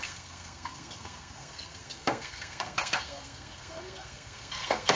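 Bánh khọt frying in oil with a steady sizzle. Sharp clinks of utensils on dishes come about two seconds in, twice a little later, and twice near the end.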